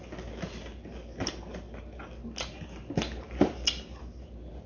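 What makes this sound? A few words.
snack packaging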